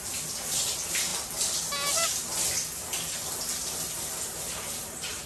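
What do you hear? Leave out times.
Handheld shower head spraying water onto a Shiba Inu's coat as it is washed, a steady hiss of water.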